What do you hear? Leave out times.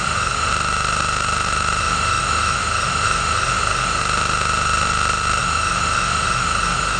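Steady hiss with a constant high-pitched hum over it, unchanging throughout and unrelated to the action on screen.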